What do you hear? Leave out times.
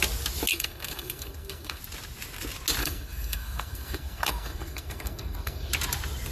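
Irregular clicks and knocks of hard plastic console trim and wiring connectors being handled and worked with a screwdriver, over a steady low hum.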